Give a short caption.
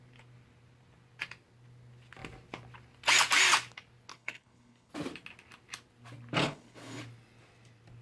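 Bauer 20V cordless 1/4 in. hex impact driver driving a lag bolt: light handling clicks and a few short trigger bursts.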